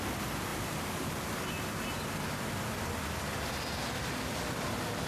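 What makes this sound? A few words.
traffic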